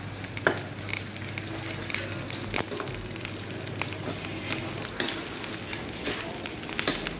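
Crickets frying in hot oil in a wok over a charcoal stove: a steady crackle with scattered sharp pops and clicks.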